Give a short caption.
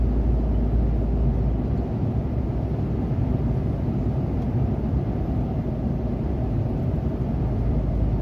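Steady low rumble of a lorry's engine and tyre noise at motorway speed, heard from inside the cab.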